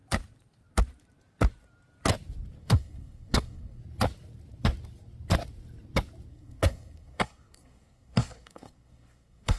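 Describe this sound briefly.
Steady rhythmic chopping.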